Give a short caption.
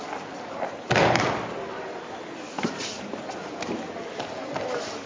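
Aikido partner taking repeated breakfalls on tatami mats during throws: several body thumps on the mats.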